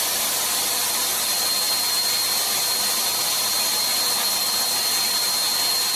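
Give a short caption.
Electric balloon pump switching on.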